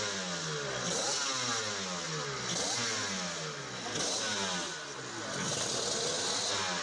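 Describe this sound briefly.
A 500cc two-stroke motorcycle engine revving hard in rising sweeps.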